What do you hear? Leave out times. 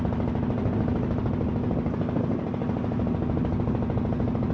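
A boat's engine running steadily under way, a constant low drone with no change in speed.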